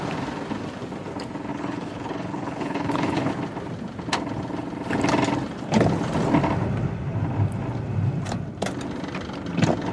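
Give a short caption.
A small motorboat's engine running under way, with water rushing and splashing along the hull and a few sharp knocks.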